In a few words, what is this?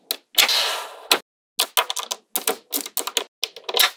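magnetic balls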